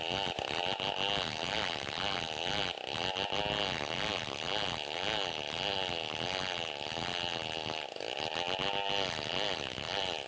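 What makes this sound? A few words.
chainsaw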